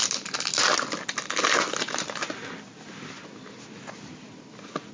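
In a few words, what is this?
card pack wrapper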